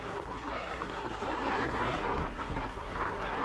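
Surly Ice Cream Truck fat bike's wide tyres rolling over loose gravel and rock on a steep climb: an even crunching with small clicks of stones.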